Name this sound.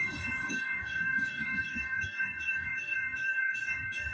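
crossing bell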